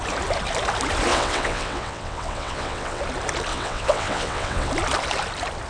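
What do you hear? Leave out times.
Shallow stream running over stones and leaves.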